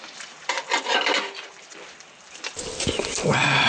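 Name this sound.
human voice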